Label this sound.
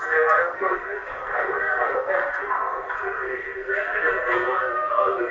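recorded speech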